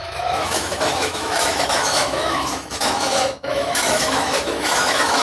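Manual wheelchair being rolled along, its metal frame clinking and rattling, with a brief pause about three and a half seconds in.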